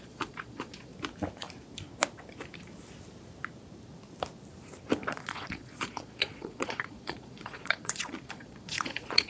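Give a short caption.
Close-miked eating of soft chocolate strawberry cake: chewing with many irregular sticky mouth smacks and clicks, and wooden chopsticks cutting into the cake.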